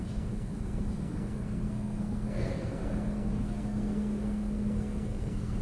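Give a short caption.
Steady low hum and rumble of an underground subway station.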